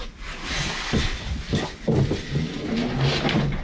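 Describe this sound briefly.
Scattered knocks, scrapes and bumps of a drywall panel being handled and fitted into a wall opening.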